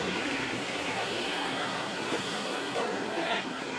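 Busy street background: steady traffic and crowd noise with faint, indistinct voices and a brief higher-pitched call or voice near the end.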